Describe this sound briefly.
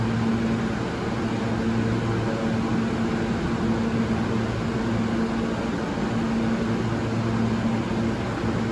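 Steady hum of air-handling machinery, such as fans or air conditioning.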